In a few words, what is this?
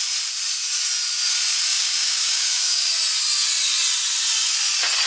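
table saw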